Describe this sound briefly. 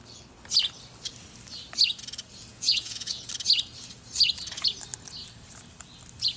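A hen's beak pecking at the ground.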